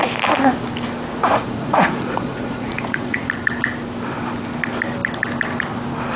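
A baby's brief squeaks and a short coo that falls in pitch, then three short runs of quick, sharp mouth clicks, about five to eight a second.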